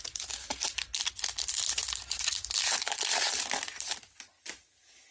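Foil wrapper of a Panini Prizm trading-card pack being torn open and crinkled by hand: a dense crackling, loudest a little past the middle, that ends about three-quarters of the way through.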